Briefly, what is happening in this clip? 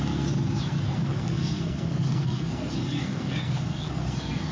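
Small birds chirping in short, high, falling calls scattered throughout, over a steady low hum.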